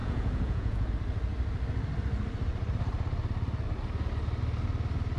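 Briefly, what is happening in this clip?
Honda CB300R's single-cylinder engine running steadily while riding, with a heavy low rumble.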